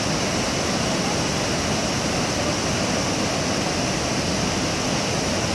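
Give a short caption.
Kegon Falls and the cascading river below it: a steady, even rush of falling and tumbling water.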